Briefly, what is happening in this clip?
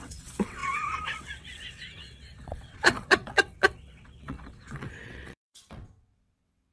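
Plastic bag crinkling and rustling as a dog moves with it over its head, with a few sharp crackles.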